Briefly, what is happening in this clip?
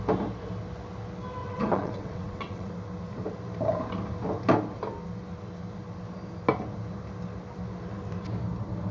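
A spoon knocking and scraping against a pot as diced potatoes are stirred and lifted out of hot frying oil, over a steady sizzle. The knocks come irregularly, about eight in all.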